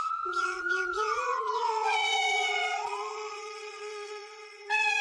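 A wailing siren, like a police car's, sweeping down in pitch and then starting to rise again about three seconds in, over held, meow-like sung notes.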